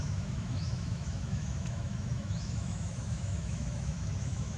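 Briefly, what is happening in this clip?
Outdoor ambience: a steady low rumble.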